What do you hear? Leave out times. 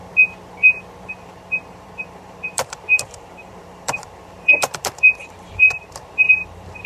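Typing on a keyboard.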